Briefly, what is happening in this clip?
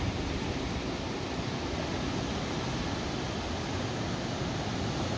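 Steady rushing noise of ocean surf breaking along the beach.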